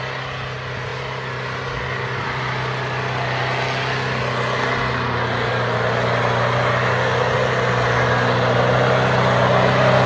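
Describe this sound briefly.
Toyota Hilux Surf 3.0 turbo-diesel held at high, steady revs as it churns up a deep-snow slope with its wheels spinning.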